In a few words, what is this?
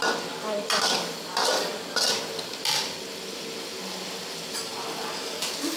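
stir-frying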